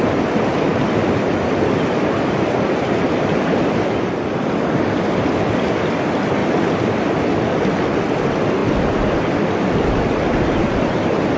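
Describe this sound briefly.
Steady rush of river current pouring over a shallow rocky riffle with whitewater. The river is running high with its first spring rise of the year.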